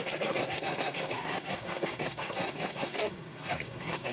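Hands kneading a wet stuffing of minced chicken and chopped boiled liver in a bowl: a quick, irregular run of soft squelches and pats.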